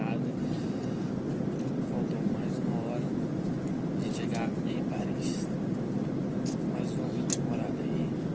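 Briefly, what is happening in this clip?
Steady airliner cabin noise, an even rumble from the aircraft's engines and air system, with faint voices of people talking here and there.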